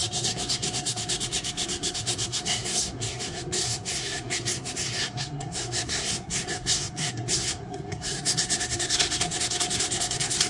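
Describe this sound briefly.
Hand sanding of the epoxy coat on a glittered stainless steel tumbler with a sanding pad: rapid, irregular back-and-forth rubbing strokes.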